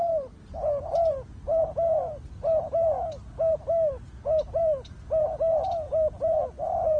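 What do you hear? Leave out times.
Turtle doves cooing.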